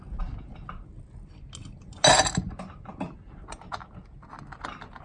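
Cat eating dry kibble from a stainless steel bowl: soft crunching and small scattered clicks against the metal, with one short, loud metallic clatter about two seconds in.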